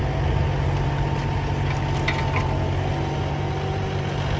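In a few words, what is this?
vehicle engine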